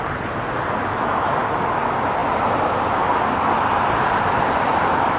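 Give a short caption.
Jet engines of a taxiing El Al twin-engine widebody airliner running at low taxi power, a steady rushing whine that grows gradually louder as the aircraft comes closer.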